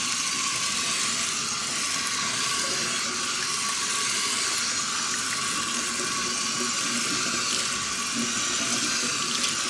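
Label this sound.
water tap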